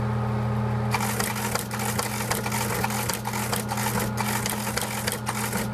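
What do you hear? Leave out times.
Teletype Model 15 teleprinter clattering in quick runs as a message is typed and printed, over the steady hum of its running motor.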